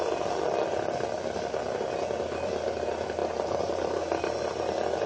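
A small vibrating bug toy, a cheap Hexbug Nano knock-off, buzzing steadily.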